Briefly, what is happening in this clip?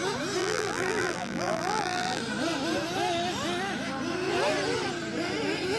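Several radio-controlled off-road cars racing on a dirt track, their small motors whining together and constantly rising and falling in pitch as they accelerate and brake through the corners.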